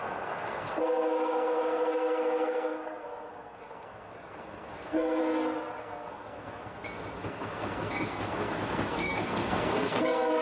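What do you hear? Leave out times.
Canadian Pacific freight locomotive's multi-chime air horn sounding long, short, long.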